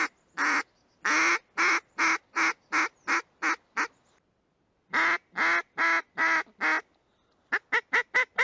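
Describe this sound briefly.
Hand-held rubber duck call blown to imitate a hen mallard's quacking, used to call in drakes: several runs of loud, short quacks.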